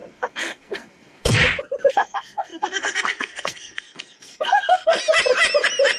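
Two young men laughing hard in quick, choppy bursts, loudest in the second half. About a second in, a pillow dusted with powder is smacked into one player's face with a single soft thump.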